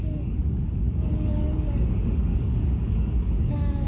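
Steady low rumble of a Shinkansen bullet train running, heard inside the passenger cabin, with a few brief voice sounds over it.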